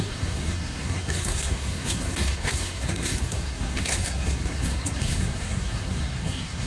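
Steady low outdoor rumble, with a handful of sharp clicks and taps between about one and four seconds in.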